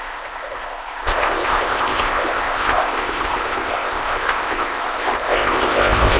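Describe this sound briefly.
Fast shallow river rushing over a stony bed, a steady wash of water.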